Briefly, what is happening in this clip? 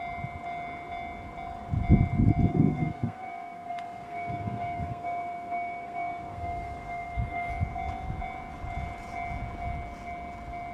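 JR Freight EF210 electric locomotive hauling a container freight train, approaching with a low, uneven rumble.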